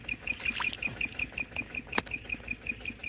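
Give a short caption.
Hands splashing and sloshing in shallow muddy water while a crab and snails are picked out.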